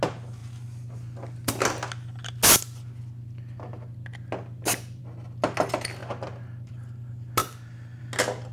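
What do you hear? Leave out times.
Metal transmission parts and tools being handled and set down on a steel workbench as the accumulator is taken apart: scattered clicks and clanks.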